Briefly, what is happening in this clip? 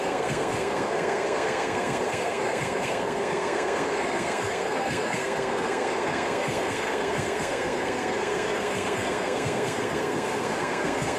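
Passenger coaches rolling past at speed, their wheels clattering steadily over the rail joints.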